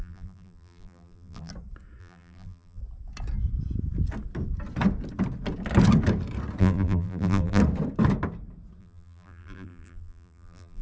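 Metal parts of an air-conditioner unit knocking and rattling as it is taken apart: a string of sharp clanks, densest from about three to eight seconds in.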